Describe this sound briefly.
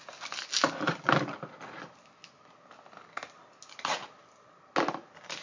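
Packaging being opened by hand: scissors snipping and plastic wrapping and a box being torn and crinkled in irregular rustles, with a few louder bursts.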